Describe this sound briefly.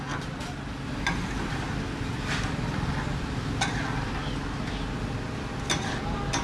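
Metal spatulas clinking and scraping against a tawa as chicken masala is stirred on it. There are sharp clinks at uneven intervals over a steady low rumble.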